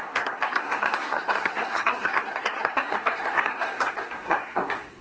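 Audience applauding, a dense patter of many hands clapping that thins out and dies away about four and a half seconds in.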